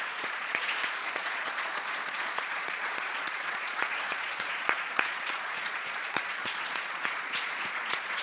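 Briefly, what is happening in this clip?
Audience applauding: dense, steady clapping that breaks out all at once and keeps up without letting off.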